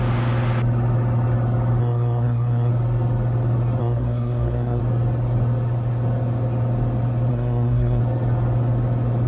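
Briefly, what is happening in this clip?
Steady drone of a Cessna 182's six-cylinder piston engine and propeller heard inside the cabin in flight: a low, even hum with a hiss above it.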